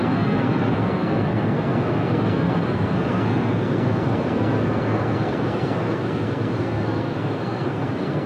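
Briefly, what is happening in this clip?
Jet airliner engines: a steady rushing noise with a faint high whine, slowly fading.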